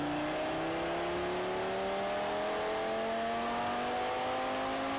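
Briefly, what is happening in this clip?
Audi TT RS's turbocharged 2.5-litre inline five-cylinder engine with a Milltek Sport exhaust, at full throttle in a chassis-dyno pull. Its exhaust note rises steadily in pitch as the revs climb.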